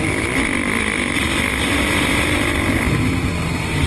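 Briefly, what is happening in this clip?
Kawasaki KX125 125cc two-stroke single-cylinder dirt bike engine being ridden hard, its revs rising and falling, heard from the bike itself over heavy wind buffeting on the microphone.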